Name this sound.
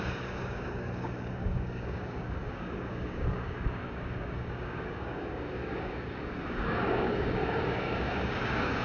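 jet airliner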